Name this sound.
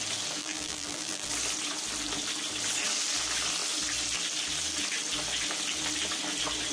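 frying oil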